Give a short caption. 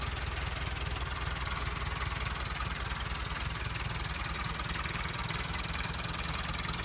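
Landini 8560 F tractor's 80 hp diesel engine idling steadily, with a fast, even low knock.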